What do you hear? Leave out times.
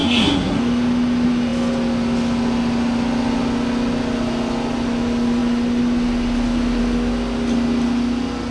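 Volvo EC 300E excavator's diesel engine running steadily under hydraulic load as it dumps a bucket, swings and digs, its hum wavering a little in pitch.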